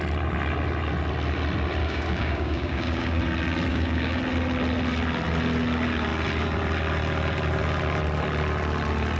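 A formation of propeller-driven light aircraft flying past, their piston engines running steadily together with several overlapping tones whose pitch drifts slowly lower.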